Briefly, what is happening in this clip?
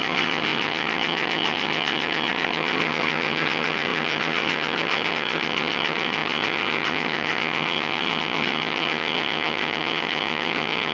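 Belt-driven chaff cutter (fodder-chopping machine) running and chopping green fodder stalks with a fast, even clatter of its blades.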